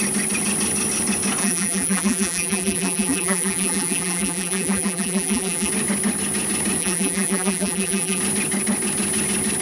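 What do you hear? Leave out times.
Myford ML7 lathe running with the tool taking a turning cut along a spinning metal bar: a steady, loud machine noise with a fast pulsing low hum and a steady high-pitched whine.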